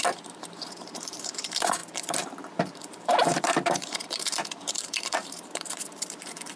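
Scissors snipping through thick corrugated cardboard in short, irregular cuts, with some rustling of the cardboard pieces being handled.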